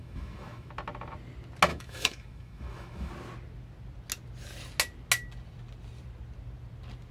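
Hands handling a tape measure on a tabletop beside woven cotton boxer shorts: soft fabric rustling, a quick run of ticks, then several sharp clicks and taps. The last two clicks carry a short metallic ring.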